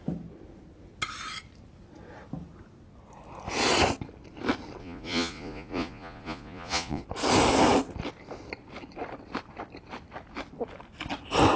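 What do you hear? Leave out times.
Close-up eating of Jjapaghetti black-bean instant noodles: loud slurps of noodles off a large spoon.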